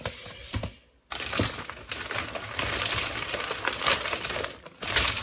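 Gift bags rustling and crinkling as they are handled, a dense run of small clicks and rustles, broken by a brief silence about half a second in and louder near the end.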